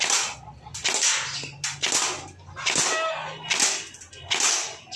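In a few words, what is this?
airsoft gun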